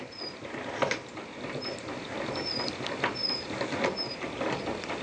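Four-frame stainless-steel honey extractor turning as its frames are spun to throw the honey out, a steady rumble that slowly grows louder. Short high squeaks and clicks come round about one to two times a second.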